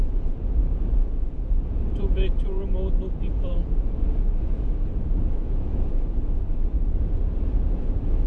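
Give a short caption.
Steady low rumble of a car's engine and tyres at road speed, heard from inside the cabin.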